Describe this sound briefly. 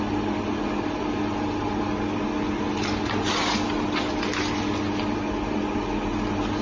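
Model 50B single-clamp perfect binding machine idling with a steady hum.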